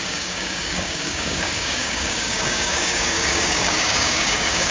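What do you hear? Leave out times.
Steam locomotive pulling a train out past the platform, with a steady hiss of escaping steam that builds as the engine draws near, is loudest as it passes, and eases as the coaches roll by.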